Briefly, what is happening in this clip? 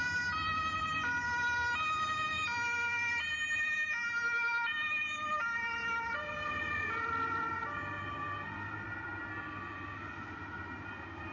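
Two-tone German fire-brigade sirens (Martinshorn) on several emergency vehicles of a turnout convoy, alternating high and low.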